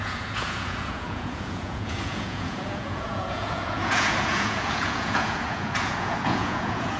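Ice hockey game sounds on the rink: a steady scraping hiss of skate blades on the ice, swelling louder about three and a half seconds in, with a few sharp knocks and voices in the background.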